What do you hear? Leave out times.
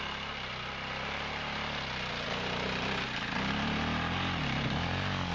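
Enduro dirt bike engines running, revving up and down through the throttle.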